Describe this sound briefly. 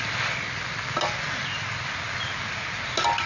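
Cabbage and pork sizzling in a metal wok while a metal spatula stirs them.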